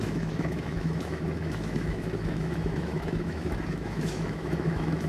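Robot Coupe Robot Cook heated blender running with its blade at high speed, a steady motor hum with churning. It is whipping an egg-yolk hollandaise as brown butter is added.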